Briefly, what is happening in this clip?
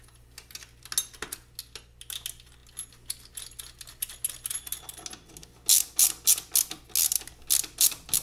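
Metal clicking and clinking of hand tools against bolts, a tab washer and an oil filter clamp bracket as they are fitted and tightened.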